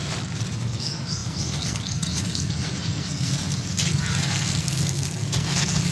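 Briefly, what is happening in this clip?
Hands crumbling and scooping a dry, gritty sand-and-cement mix: steady crunching and trickling of grit falling back onto the pile, with scattered small crackles.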